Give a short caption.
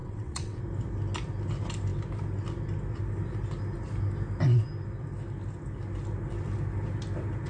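Close-up eating sounds: chewing, lip smacks and finger licking as many short clicks, over a steady low hum.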